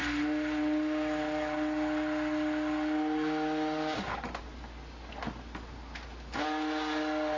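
Handheld immersion (stick) blender whirring as it blends colloidal oatmeal and kaolin clay into soap oils in a plastic bucket: a steady motor hum that stops about four seconds in, a few knocks in the pause, then the blender starts again about two seconds later.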